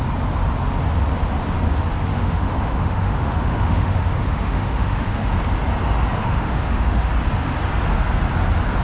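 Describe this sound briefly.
City road traffic: cars passing on a street, a steady low rumble throughout.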